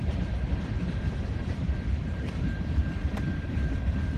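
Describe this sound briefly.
Freight cars (tank cars, boxcars and gondolas) rolling past, with a steady rumble of steel wheels on the rails and irregular clicking as the wheels cross rail joints. A faint steady high tone runs under it.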